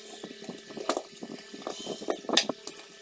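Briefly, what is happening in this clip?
Scattered clicks and knocks of hands handling an opened UPS inverter's plastic casing and circuit board, over a faint steady hum.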